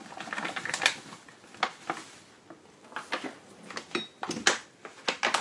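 Flour scooped with a drinking glass and tipped into a stainless steel stand-mixer bowl: irregular light clicks, taps and scrapes of the glass against the bag and the bowl, with a short high ring about three and a half seconds in.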